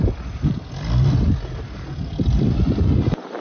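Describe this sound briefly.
UAZ 469 off-roader's engine revving up and down under load as it climbs in a gully, the revs repeatedly rising and falling.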